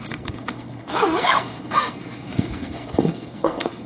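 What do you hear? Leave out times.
The zipper of a hard-shell headphone carrying case being pulled open around its edge: an uneven scratchy run broken by a few sharp clicks as the case is handled.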